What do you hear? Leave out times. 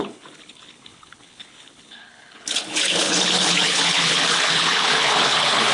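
Flour tipped from a metal scoop into a large aluminium pot of liquid, with small splashes and knocks.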